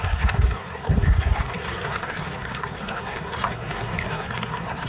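Two brief, low, muffled bumps in the first second and a half, then a faint steady hiss with a few light ticks, as a bare laptop motherboard is handled.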